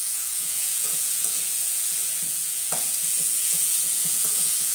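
Chopped snake gourd, tomato and onion sizzling in hot oil in a kadai, stirred with a spatula that scrapes and clicks against the pan. There is one sharp knock about three seconds in.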